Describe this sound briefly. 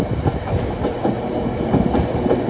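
Freightliner Class 66 diesel locomotive.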